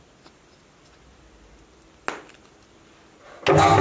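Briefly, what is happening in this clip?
Plastic biscuit-packet wrappers crinkling and tearing open, with a clatter of biscuits tipping out onto a plastic plate.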